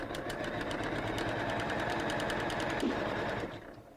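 Computerised embroidery machine stitching the tack-down stitch of an appliqué: a steady run of rapid, even needle strokes. About three seconds in there is a brief louder sound, then the stitching winds down and the machine stops at the end of that stitch step.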